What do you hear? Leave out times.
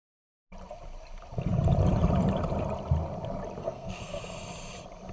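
Scuba diving heard underwater.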